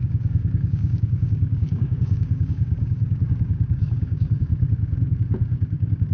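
An ATV engine idling close by, a steady, rapid low throb.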